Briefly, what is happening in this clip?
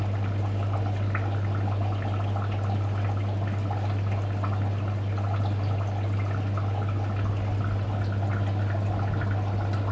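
Steady trickling and bubbling of aquarium water over a constant low hum.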